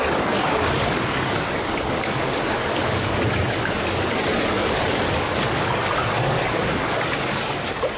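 Sea waves washing: a steady rush of surf that eases off near the end.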